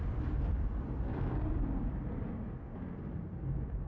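Deep cinematic boom from the trailer-style soundtrack dying away in a low rumble, fading steadily as the intro ends.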